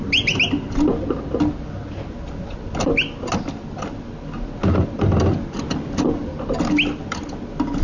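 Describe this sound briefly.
Caged European goldfinch moving about its cage, making irregular taps and knocks on the perches and bars, and giving several short, rising chirps.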